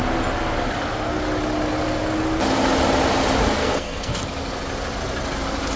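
Jeep Wrangler engine running, a steady hum and rumble with a few held tones. The sound shifts abruptly about two and a half seconds in and again about three and a half seconds in.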